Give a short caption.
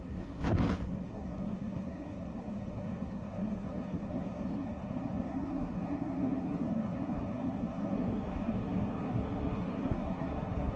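Three WAG-7 electric locomotives hauling a freight train, heard as a steady hum with a constant tone that grows louder as they approach.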